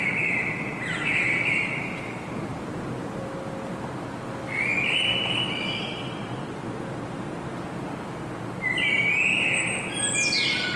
Saint-Gilles, Belgique - two blackbirds in the morning
Tech Note : Sony PCM-D100 internal microphones, wide position.